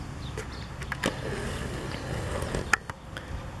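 Low rumbling wind noise on the camera microphone, with a few sharp clicks, one about a second in and one near three seconds.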